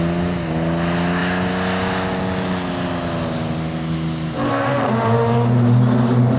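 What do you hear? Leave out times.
Rally car engines revving hard and varying with the throttle, several cars one after another.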